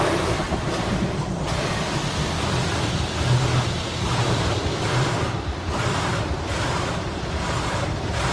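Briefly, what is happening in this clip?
Automatic car wash heard from inside the car's cabin.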